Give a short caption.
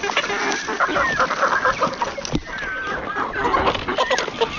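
A flock of brown hens clucking and calling as they crowd in to feed.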